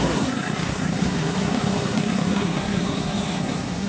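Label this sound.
floodwater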